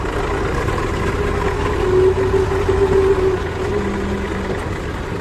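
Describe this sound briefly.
Tractor's diesel engine running steadily while driving, heard from the driver's seat.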